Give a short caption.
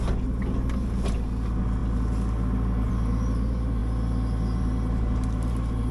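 A work machine's engine running steadily at one speed, with a few sharp knocks over it.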